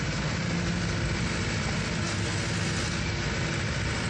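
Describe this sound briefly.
Concrete pump's engine running steadily.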